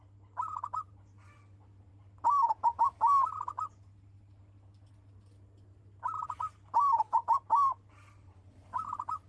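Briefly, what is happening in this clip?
Zebra dove (perkutut) cooing.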